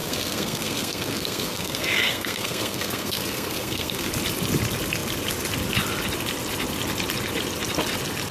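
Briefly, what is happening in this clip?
Whole fish sizzling as they fry in hot oil in a steel wok over a wood fire, a steady hiss with scattered sharp pops.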